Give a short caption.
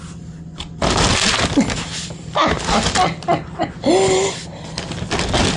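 Thin plastic shrink-wrap from a bottled-water case crinkling in loud bursts as a kitten scrambles around inside it.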